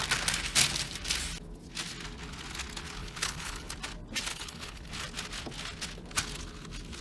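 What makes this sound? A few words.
food chopper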